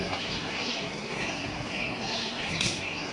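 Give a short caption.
Birds and insects chirping steadily in the background.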